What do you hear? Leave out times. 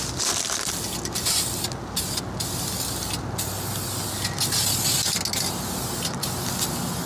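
Aerosol can of clear semi-gloss polyurethane spraying in many short hisses as a coat of finish goes on a wooden rifle stock.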